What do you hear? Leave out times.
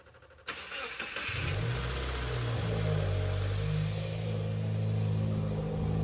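A Subaru WRX's FA20 turbocharged flat-four started on fresh spark plugs, heard at the quad exhaust tips.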